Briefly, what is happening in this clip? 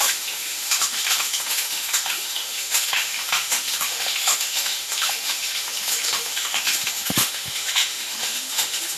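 Fish kulambu gravy boiling in a steel pot with the fish pieces in it, a steady crackle of many small pops and bubbles.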